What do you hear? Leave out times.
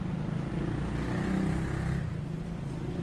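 Street traffic: a steady rumble of vehicles.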